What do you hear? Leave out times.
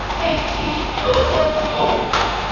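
Badminton racket strikes on a shuttlecock during a rally.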